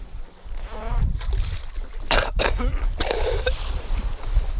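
A seasick man retching over the side of a boat: a wavering groan about a second in, then harsh heaves in the middle.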